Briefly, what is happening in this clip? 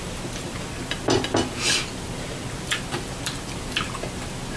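Eating sounds at a table.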